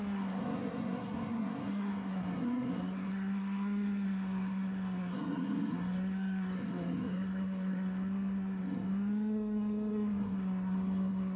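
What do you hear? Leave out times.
Heavy diesel engines working hard under load as a Wagner tractor with a Detroit Diesel pulls a scraper, helped by a push from a D-5 Caterpillar dozer.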